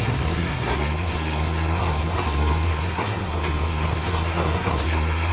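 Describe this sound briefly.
Diesel engines of a Caterpillar excavator and a Hino Ranger dump truck running steadily, the truck growing louder as it drives close by and pulls into place.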